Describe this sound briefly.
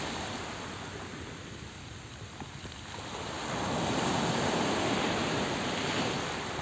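Sea waves breaking and washing up a pebble beach.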